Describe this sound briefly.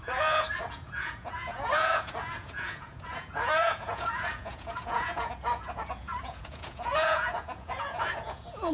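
A mixed flock of chickens and turkeys clucking and calling almost without pause, many short overlapping calls. The birds are stirred up by a hawk close by.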